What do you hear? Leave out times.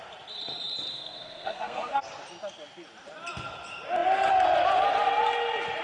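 Handball game sound in an echoing sports hall: the ball bouncing on the court floor, with players shouting and calling out in several loud spells.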